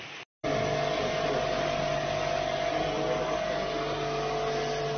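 Rain pouring steadily for under a second, then, after a sudden cut, the steady, louder hum and hiss of an electric jet-wash pump spraying water into a wall-mounted split air conditioner's indoor unit during servicing.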